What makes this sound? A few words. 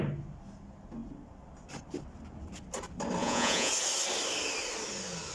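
miter saw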